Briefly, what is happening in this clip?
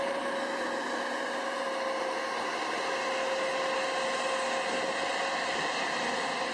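Engines of railroad maintenance-of-way machines running as the machines roll past on the track.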